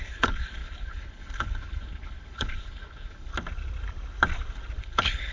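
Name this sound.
kayak paddle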